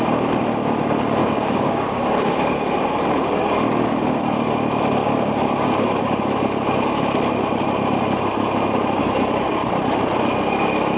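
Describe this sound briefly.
Enduro dirt bike engine running steadily as it rides along a dirt trail, with no hard revving or stops.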